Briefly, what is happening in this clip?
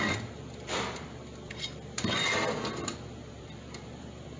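Metal parts of a 4T40E automatic transmission clanking and clattering on a workbench as it is taken apart, including its aluminum valve body. The clatter comes in irregular spells with quieter gaps between.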